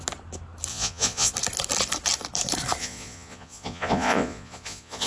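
Foil booster-pack wrapper crinkling and crackling in the hands, an uneven run of sharp crackles.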